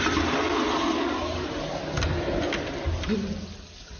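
Commercial flush-valve toilet flushing with a loud rush of water. A can is stuck in the bowl, so the water splashes back out. The rush fades away after about three seconds.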